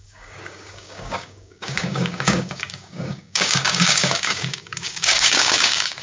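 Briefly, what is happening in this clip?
A crinkly plastic blind-bag pouch handled and torn open by hand.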